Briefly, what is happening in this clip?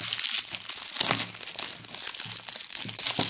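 Plastic shrink-wrap being peeled and crumpled off a DVD case: continuous crinkling with a few sharp clicks.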